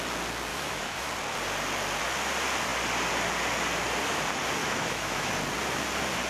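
Steady rush of wind over the camera's microphone while flying under a parachute canopy, an even hiss with a low rumble.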